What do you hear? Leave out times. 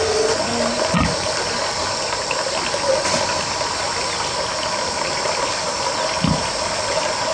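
Insects chirring steadily, with about six short knocks and clicks spread through it.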